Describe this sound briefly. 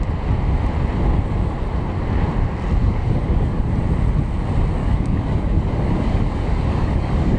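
Wind buffeting the microphone of a helmet-mounted camera on a road bike ridden at race speed: a loud, steady low rushing noise.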